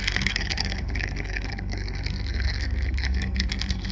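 Fingers rapidly scratching and rubbing a textured yellow silicone object close to the microphone: a dense, fast crackle.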